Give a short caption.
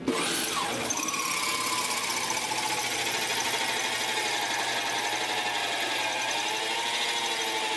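Electric drills spinning a hole saw against sheet-steel bodywork: a cordless drill briefly.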